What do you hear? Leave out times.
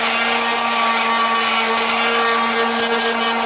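Oscillating multi-tool with a pointed sanding pad grinding flaky rust and scale off a steel battery tray.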